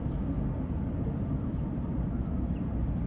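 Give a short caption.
Steady low rumble of background noise.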